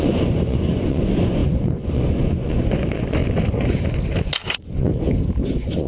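Wind rushing over the microphone of a camera worn by a skydiver flying a parachute canopy in on a fast final approach. There is a brief crackle about four and a half seconds in.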